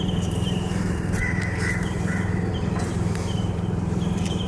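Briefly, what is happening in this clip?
Birds calling again and again in short falling notes over a steady low hum, with a few faint knocks from the boots of a marching flag party.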